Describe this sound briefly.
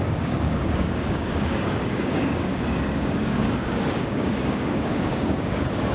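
Double-stack container well cars of a freight train rolling past close by: a steady, even noise of steel wheels running on the rails.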